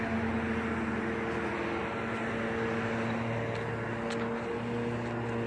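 An engine running steadily at idle, a constant hum that holds one pitch throughout.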